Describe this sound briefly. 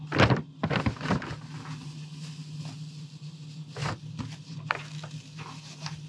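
Clicks, knocks and clatter of gear being handled while a two-burner camp stove is set up on a folding table and groceries are unpacked from a paper bag.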